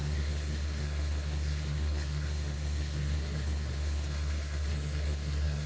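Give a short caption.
Diesel engine of a stationary passenger train idling, a steady low hum that does not change through the stop.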